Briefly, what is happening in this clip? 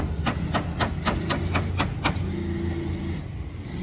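Hammer blows on timber formwork.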